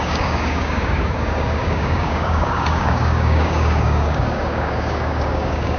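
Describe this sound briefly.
Toyota Yaris Cross engine idling.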